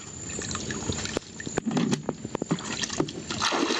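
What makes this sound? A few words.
wading water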